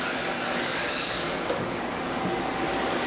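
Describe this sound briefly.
Okuma MC-50H horizontal machining center running a pallet change: a steady mechanical hum with a faint held whine, broken by several short bursts of hiss.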